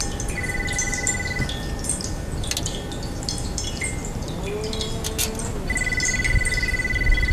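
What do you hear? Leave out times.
Small birds chirping.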